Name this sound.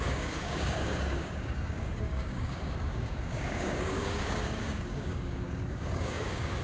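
waves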